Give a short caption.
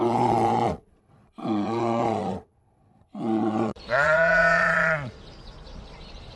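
An animal calling repeatedly.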